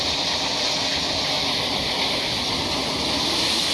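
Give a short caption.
Horse-powered corn sheller running steadily as it shells ear corn: a continuous mechanical clatter and rattle, with shelled kernels pouring into a wooden wagon box.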